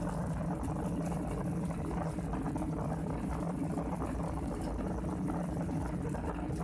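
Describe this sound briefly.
Steady loud engine and cabin noise of an airliner, heard from inside the cabin as it rolls along the runway, with a deep rumble and a faint steady hum.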